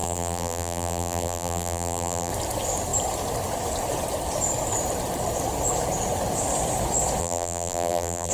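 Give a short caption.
Shallow creek water running and trickling over rocks.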